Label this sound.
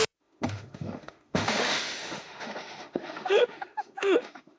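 static, snow fall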